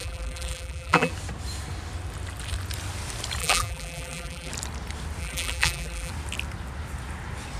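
Three separate sharp knocks while raw beef liver is handled, from a knife on a wooden cutting board and pieces set into an enamel bowl, over a faint low hum.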